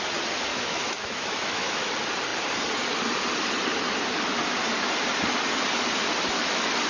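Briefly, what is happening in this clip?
Steady rush of flowing water from a bush stream or river, growing slightly louder.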